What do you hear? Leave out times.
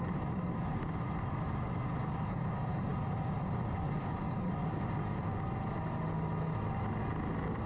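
Hobby stock dirt-track race car engine running hard at racing speed, heard from inside the cockpit. A loud, steady engine note that rises and dips slightly in pitch through the laps.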